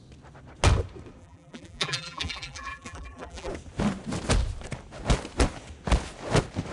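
A heavy thud about half a second in, then a quick run of punches and body blows in a fistfight through the second half.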